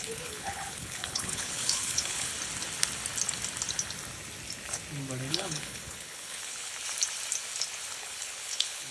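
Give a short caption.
Pakora batter deep-frying in hot oil in a karahi.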